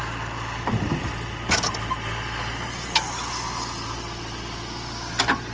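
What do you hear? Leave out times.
Diesel engines of a JCB 3DX backhoe loader and a Powertrac tractor running steadily while loading mud.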